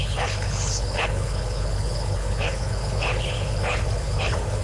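Yellow-billed duck family calling: short calls about twice a second, some of them high peeps that slide downward, over a steady low hum.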